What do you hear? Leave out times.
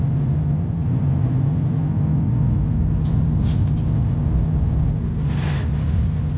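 Steady low rumble of a car's engine and tyres on tarmac, heard from inside the cabin while driving at a steady speed.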